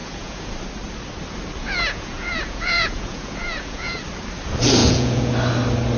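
A bird calling five times in quick succession over a steady background hiss. Near the end a sudden loud swell of noise brings in a low, steady hum.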